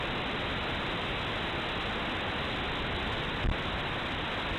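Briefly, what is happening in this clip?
Loud, steady hiss of static from a dashcam's audio track.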